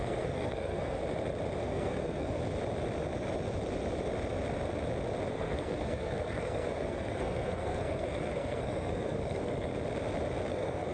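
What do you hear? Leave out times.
Apollo Jet Star microlight trike in level flight, its engine and pusher propeller running steadily.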